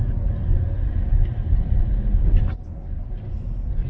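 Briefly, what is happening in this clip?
Steady low road and engine rumble heard from inside a moving car.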